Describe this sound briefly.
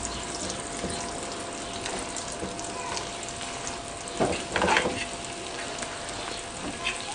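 Eggs sizzling in melted sheep-tail fat in a frying pan while a metal spoon stirs and scrapes them against the pan.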